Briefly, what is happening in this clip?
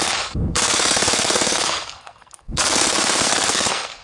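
Suppressed LaRue Tactical SUURG 5.56 mm rifle firing on full auto.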